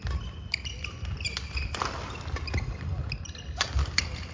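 Indoor badminton hall sounds: frequent short, high sneaker squeaks on the court floor, mixed with sharp racket-on-shuttlecock clicks.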